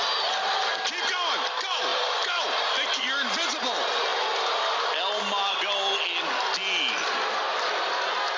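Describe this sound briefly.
Baseball stadium crowd: many overlapping voices shouting and cheering as a continuous loud din.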